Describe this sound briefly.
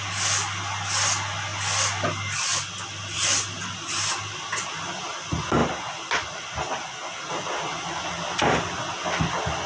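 Knife work at a wooden chopping board: scattered knocks of a cleaver on the board.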